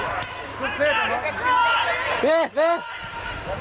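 Male football spectators shouting and calling out, loudest about two and a half seconds in, over a steady low rumble.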